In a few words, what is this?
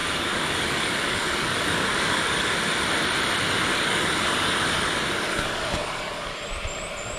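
camp stove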